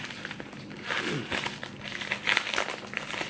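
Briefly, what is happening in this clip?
Bubble-wrap mailer crinkling and rustling as it is worked open by hand.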